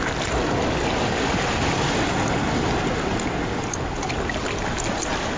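Sea washing and surging against the rocks at the water's edge, a steady rushing noise with a few faint ticks. Near the end a louder splash as a small ray drops back into the water.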